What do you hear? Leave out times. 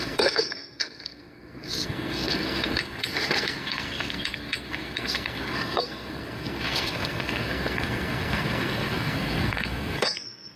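Sledgehammer blows on a large stone block being split by hand.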